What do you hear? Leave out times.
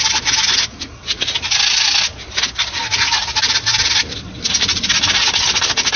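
Fine sandpaper scouring copper pipe and a copper fitting clean, the surface prep before soldering. It comes as runs of quick rubbing strokes broken by short pauses.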